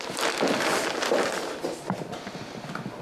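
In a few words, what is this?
handling noise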